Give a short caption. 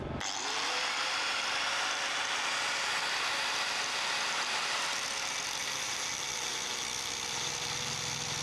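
Angle grinder with a thin cutting disc cutting into a steel motorcycle disc brake rotor.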